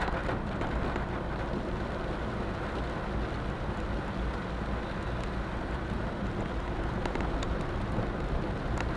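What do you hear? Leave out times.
Heavy rain falling as a steady hiss, with scattered sharp drop taps.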